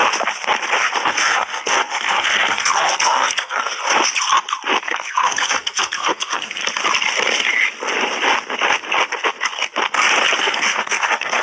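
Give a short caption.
Shaved ice coated in matcha powder being bitten and chewed close to lapel microphones: a dense, continuous crunching crackle.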